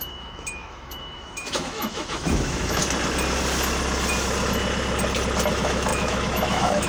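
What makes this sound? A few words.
truck engine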